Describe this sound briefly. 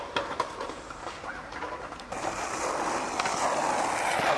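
Skateboard wheels rolling on rough concrete in several long runs, broken by sharp clacks of the board popping, hitting the ground and landing.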